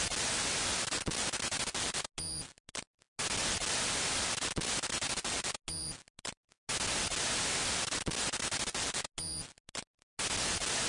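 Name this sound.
static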